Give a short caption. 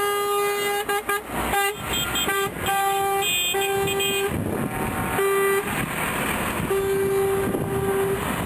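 Truck air horns sounding almost without pause on one steady pitch, broken briefly a few times, as a convoy of trucks drives past.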